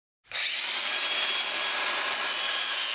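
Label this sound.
power tool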